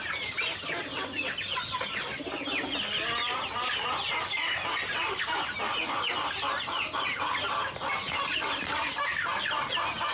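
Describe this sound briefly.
A flock of free-range chickens clucking continuously, many birds calling over one another.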